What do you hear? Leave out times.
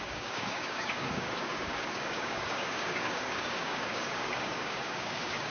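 Heavy rain pouring down in a steady hiss, with occasional sharper drop hits.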